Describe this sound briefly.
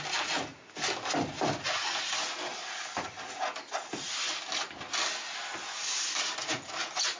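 Rigid Finnfoam insulation board scraping and rubbing as it is carved and fitted.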